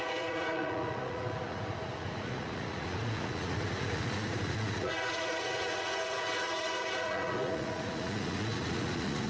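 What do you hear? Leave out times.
Canadian Pacific EMD SD40-2 diesel locomotives with 16-cylinder 645 engines approaching a grade crossing, their low engine rumble building.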